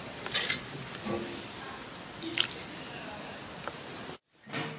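Wet squelching of rice and snakehead fish curry being mixed, in three short bursts over a steady hiss.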